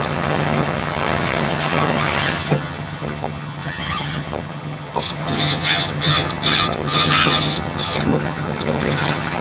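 Spinning fishing reel ratcheting and whirring for about three seconds midway through, as line is worked against a hooked fish. Underneath is a steady wash of wind and water noise, with scattered small knocks.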